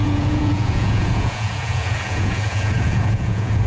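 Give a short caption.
Passenger train running, heard from inside the coach.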